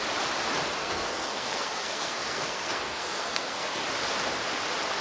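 Sea surf washing in among shoreline boulders: a steady, even rush of water with no single crash standing out.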